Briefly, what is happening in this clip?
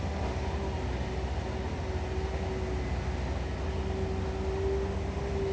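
Caterpillar long-reach excavator working in mud: its diesel engine runs with a steady low drone under a steady whine from the hydraulics.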